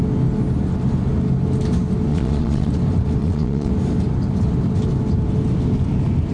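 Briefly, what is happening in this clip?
Cabin noise inside an Airbus A350-900 taxiing on the ground: a steady low rumble with a steady mid-pitched hum over it, and faint scattered ticks.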